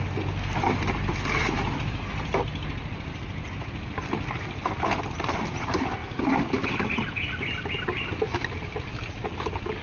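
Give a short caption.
Empty plastic drink bottles being handled and set down on dry ground: irregular light clicks and crinkles.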